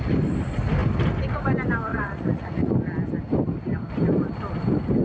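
Engine and road noise heard from inside a moving vehicle, with wind buffeting the microphone through an open window. Brief indistinct voices are heard about one and a half seconds in.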